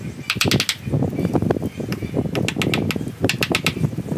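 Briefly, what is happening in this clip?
Hand chisel gouging and scraping the dead wood of a ficus bonsai trunk.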